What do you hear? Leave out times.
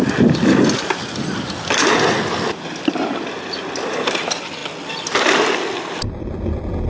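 Mountain bike tyres rolling over a packed dirt trail, with a few sharp knocks.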